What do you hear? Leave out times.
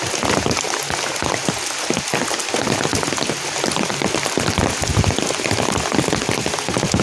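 Steady rain falling on a rice paddy and the banana leaves and grass around it: an even hiss, thick with the ticks of close drops hitting leaves.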